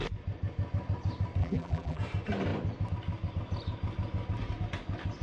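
Motorcycle engine idling with a rapid, even pulse, freshly kick-started on a cold morning.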